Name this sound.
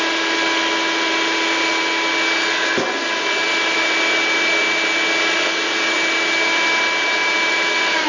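vacuum motor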